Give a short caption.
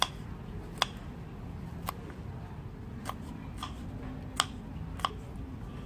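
Knife slicing garlic cloves thin on a wooden chopping board.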